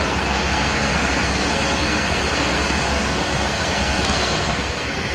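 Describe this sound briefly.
Pacific National 81 class diesel-electric locomotives idling, their EMD 16-cylinder two-stroke engines giving a steady low hum.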